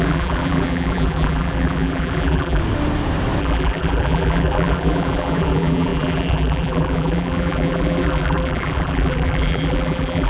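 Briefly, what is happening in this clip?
Motorbike riding in dense scooter traffic, heard from a helmet-mounted camera: steady engine and road noise, heaviest in the low end, with the engines of surrounding motorbikes mixed in.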